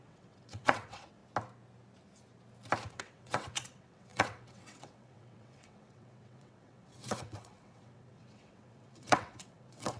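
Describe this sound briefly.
Kitchen knife chopping a green bell pepper on a cutting board.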